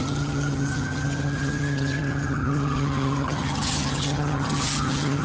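An emergency vehicle siren wailing in a slow rise and fall, climbing for about two seconds, sinking for about two more, then starting to climb again near the end. It sounds over a steady low hum, with a couple of short clicks.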